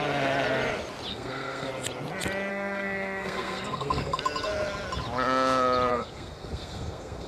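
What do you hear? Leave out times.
A flock of sheep bleating.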